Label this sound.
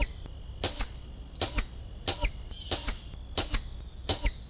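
arrow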